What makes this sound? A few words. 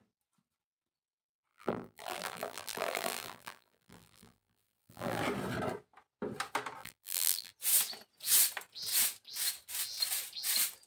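broom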